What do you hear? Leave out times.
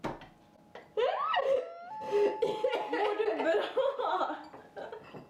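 Two young women laughing hard.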